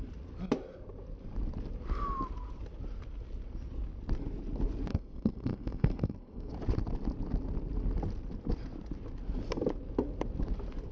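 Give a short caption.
Mountain bike ridden over a sandy dirt trail: a steady rumble of tyres and wind buffeting the camera, with frequent rattling knocks from the bike and a few short squeaks.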